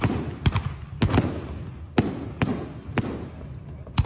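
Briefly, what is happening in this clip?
Fireworks going off.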